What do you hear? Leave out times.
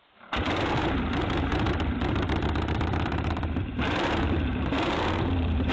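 Freshly rebuilt 1948 Harley-Davidson panhead V-twin being kick-started. It gives three short sputters that don't catch.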